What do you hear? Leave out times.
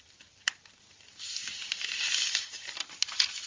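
A square sheet of origami paper being folded by hand: repeated bursts of rustling and crinkling, with sharp little snaps as folds are pressed flat.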